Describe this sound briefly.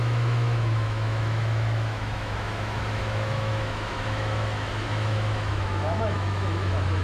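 A GTI's 16-valve petrol engine idling steadily.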